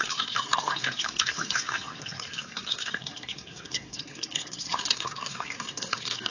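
White wine glugging from a bottle and splashing into wine glasses, a quick run of small gurgles and drips.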